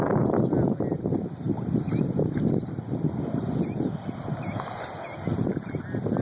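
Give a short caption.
Wind gusting over the microphone above choppy lake water, an uneven rushing that swells and eases.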